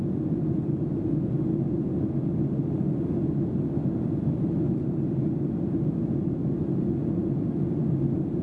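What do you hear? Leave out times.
Steady low cabin rumble of a Boeing 737-800 in flight, the CFM56-7B turbofan engines and the rush of air on the fuselage heard from a seat near the back of the cabin.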